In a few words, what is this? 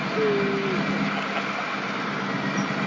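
diesel locomotive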